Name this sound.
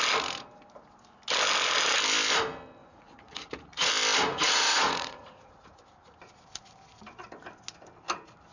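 impact wrench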